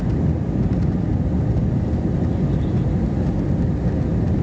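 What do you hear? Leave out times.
Steady engine and airflow noise inside the cabin of an Airbus A320-214 with CFM56-5B engines, heard from a window seat near the rear, in the minutes after takeoff from the runway.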